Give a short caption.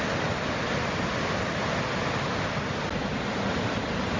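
Rushing water of a fast, swollen river and waterfalls: a steady, dense hiss of water with small jumps in level where the shots change.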